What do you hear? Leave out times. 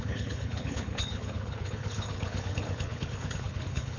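Công nông farm truck's single-cylinder diesel engine chugging steadily as the truck drives away down a dirt track, with a few faint clatters.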